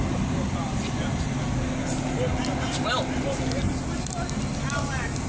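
Metra diesel-hauled commuter train standing at the platform, giving a steady low engine hum.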